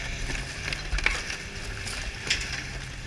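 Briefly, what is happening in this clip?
Snow crab being sorted by hand on a metal sorting table aboard a crab boat: shells and legs clatter in short clicks over the boat's steady rumble and hiss.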